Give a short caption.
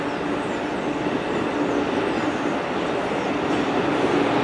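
An Amtrak Acela Express electric trainset runs through the station past the platform.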